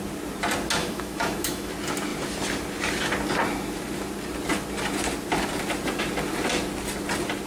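Light metal clicks and short scrapes, irregular, as a screw is fitted and turned by hand through a graphics card's mounting bracket into the PC case's expansion-slot rail, over a steady low hum.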